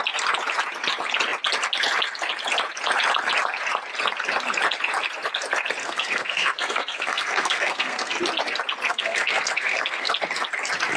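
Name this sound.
audience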